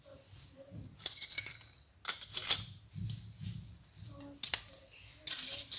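Small fluted paper sweet cases crinkling and parchment paper rustling as chocolate-coated balls are picked up and pressed into the cases. The sound comes as scattered light clicks and crinkles.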